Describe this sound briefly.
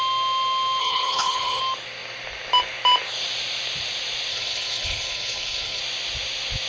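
Midland WR-100 weather radio sounding its alert.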